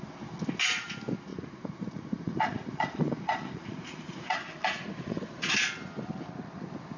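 Metal boat stands clinking as they are handled: a run of sharp metal clinks, with two louder hissing scrapes, one about a second in and one near six seconds, over a low steady rumble.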